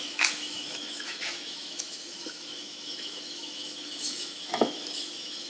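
Light taps and clicks of fingers and a paper label against a glass jar as the label is pressed on: a few scattered short handling sounds over a quiet room hum.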